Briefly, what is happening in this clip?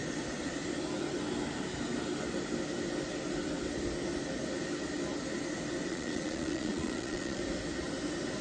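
Handheld hair dryer running steadily, a constant rush of air with a steady hum in it, blowing into a plastic laundry basket to dry a cat inside.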